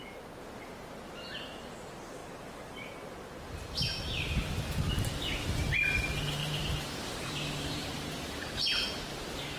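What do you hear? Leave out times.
Birds calling in forest.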